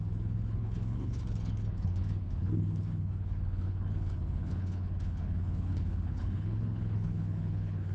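Can-Am Maverick side-by-side's engine running steadily at low speed. Its note shifts about two and a half seconds in and swells up and back down near the end, with scattered small clicks and rattles over it.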